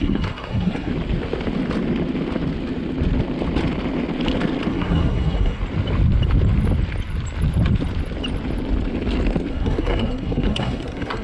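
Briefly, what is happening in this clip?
Mountain bike rolling over a rough dirt trail: a steady rumble of tyres on the ground, with scattered knocks and rattles from the bike, and wind on the microphone.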